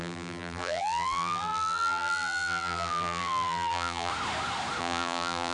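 Emergency-vehicle siren sounding loudly: a wail that rises sharply about half a second in and slowly falls, then switches to a fast yelp of about three up-and-down sweeps a second, over low vehicle engine noise.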